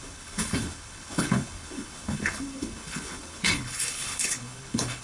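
Footsteps in a narrow stone tunnel: short, irregular scuffs and steps at a walking pace, about one a second, with a sharper one near the middle.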